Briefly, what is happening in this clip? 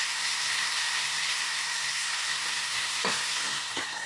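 Pork frying in oil in a metal wok, a steady sizzle as it is stirred, with a few short knocks against the pan.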